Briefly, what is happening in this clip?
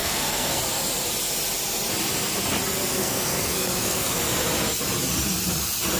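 Carpet extraction wand spraying and sucking water from berber carpet as a steady hiss.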